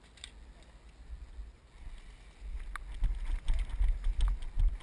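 Footsteps of a player running on dry dirt, jolting the body-worn camera. A dull thud comes about two or three times a second, with light clicks and rattle of gear, starting about halfway through.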